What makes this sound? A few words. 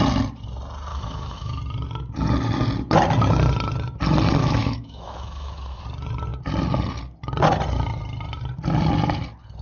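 lion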